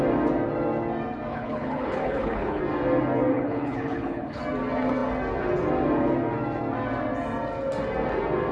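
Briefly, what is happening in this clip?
York Minster's heavy ring of twelve church bells, cast in 1925 with a 59 cwt tenor, being rung full-circle in change ringing. The sound is a continuous stream of overlapping bell strikes with a boomy tone, heard from the ringing chamber below the bells.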